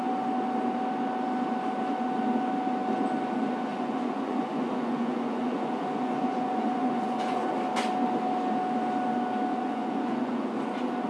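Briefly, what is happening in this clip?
Fukuoka City Subway 2000 series train heard from on board while running: a steady rumble of wheels on rail under a steady whine.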